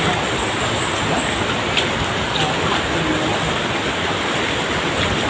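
Steady rushing of flowing water, with a few light footsteps on a dirt forest path.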